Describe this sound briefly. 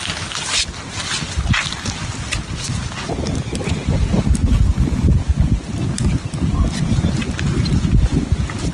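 Small twig-bundle fire crackling, with scattered sharp snaps and pops as the dry twigs catch.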